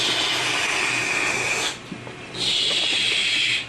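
Two long hissing whoosh sounds blown by a man's mouth, each about a second and a half, with a short pause between them.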